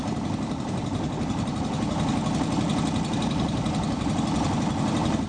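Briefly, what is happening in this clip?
A boat's engine running steadily, a low, even drone with no change in pitch.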